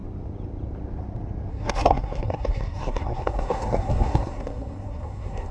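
Wind rumbling on the microphone of a small action camera. From about one and a half seconds in, a baitcasting reel clicks and rattles as it is handled and cranked.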